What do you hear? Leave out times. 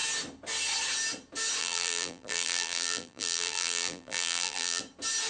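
Dot matrix printer printing a picture.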